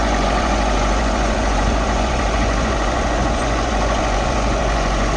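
El Nasr 60 tractor's diesel engine running steadily under load as it pulls a tine cultivator through tilled soil.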